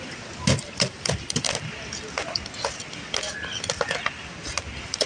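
A smouldering pile of embers being stirred with a thin stick: faint, irregular sharp clicks and crackles, about a dozen in all, coming unevenly.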